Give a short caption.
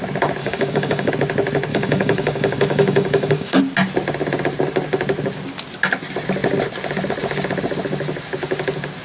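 A steel knife blade being hand-sanded with 5000-grit sandpaper on a flat backing bar. A few clicks and knocks come first as the bar is placed.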